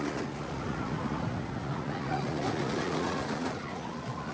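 Inverted steel roller coaster train running along its track, a steady rumble of wheels on the steel rails and structure.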